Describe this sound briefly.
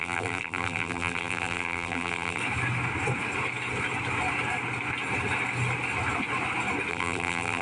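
Mobile diesel-powered corn sheller running steadily under load, shelling unhusked corn cobs: a loud, constant mechanical din of engine and threshing drum, with kernels pouring out of the chutes.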